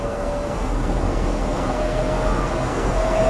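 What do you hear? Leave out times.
Running sound inside a Tokyo Metro 8000-series chopper-controlled subway car.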